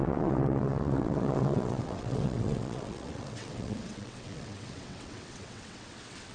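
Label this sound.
thunderstorm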